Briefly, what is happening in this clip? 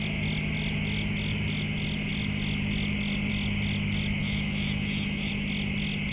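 Night chorus of crickets: steady, evenly pulsed high chirping over a faint low hum.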